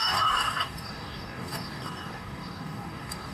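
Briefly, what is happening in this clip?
Sewer inspection camera head and push cable clinking and knocking against a cast iron downspout as they are pulled back out, in a few short clusters of sharp metallic clinks with a ringing tone.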